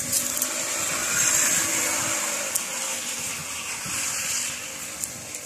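Wind on the microphone, with the rustle and crunch of footsteps through dry leaf litter and a few light clicks. The noise swells about one and a half seconds in and eases toward the end.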